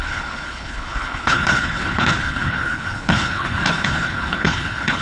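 Aerial fireworks shells bursting overhead: a quick run of about nine sharp bangs, some in close pairs, starting about one and a half seconds in.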